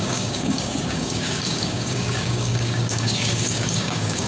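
Hot oil sizzling steadily in a nonstick frying pan as halved hard-boiled eggs are set into it, with a low steady hum underneath.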